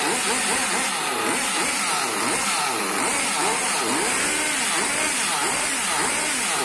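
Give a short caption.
O.S. Speed glow-fuel two-stroke engine in a Hobao Hyper RC buggy running on a stand, a loud continuous buzz whose pitch wavers up and down throughout.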